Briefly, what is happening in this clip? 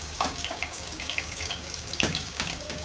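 Cumin seeds and green chillies sizzling and crackling in a little hot oil in a small steel pan, a tadka being tempered. Scattered clicks from a steel ladle knocking and scraping in the pan.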